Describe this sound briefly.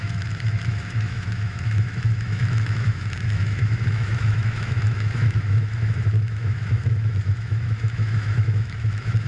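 Snowmobile engine running steadily at speed.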